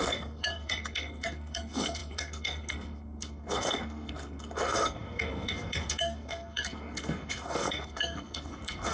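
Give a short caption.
A person eating noodles from a ceramic bowl.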